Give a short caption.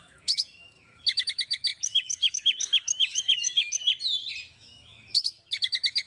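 Oriental magpie-robin (kacer) singing loudly in long phrases of fast trills and rapidly repeated high notes, separated by brief pauses.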